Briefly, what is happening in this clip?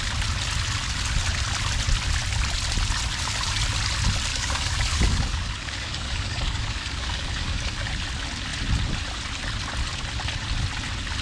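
Small cascade of water pouring steadily onto sand, a continuous splashing trickle with a deep rumble underneath.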